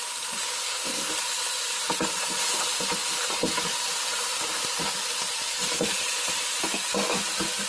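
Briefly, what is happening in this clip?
Beef bones and meat searing in a pot: a steady sizzle, with scattered knocks and clinks as the pieces are moved and turned against the pot.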